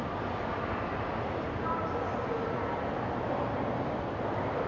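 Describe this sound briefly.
Steady roar of jet airliner engines at climb power after takeoff.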